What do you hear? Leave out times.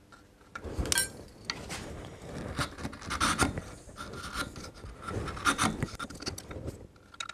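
Bevel-edge chisel paring wood by hand, trimming high spots from the walls of a half-lap dovetail socket.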